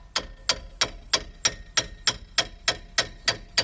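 Short-handled sledgehammer repeatedly striking the front brake caliper assembly of a 2015 Chevy Silverado, metal on metal. The blows come in a quick, even series of about three a second, each with a short ring. The hammering is to free the caliper and bracket from the hub, where the brake pads are stuck on.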